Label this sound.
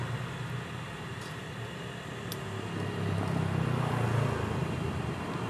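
engine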